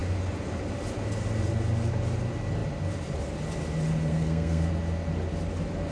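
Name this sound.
motor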